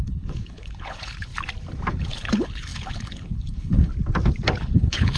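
Water splashing and sloshing around a small boat in irregular bursts, with wind rumbling on the microphone.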